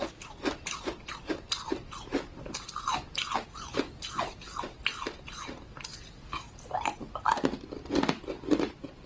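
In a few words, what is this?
eating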